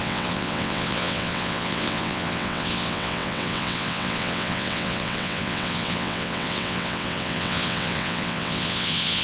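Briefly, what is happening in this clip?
Bottled-water washing, filling and capping line running: a steady mechanical hum with hiss.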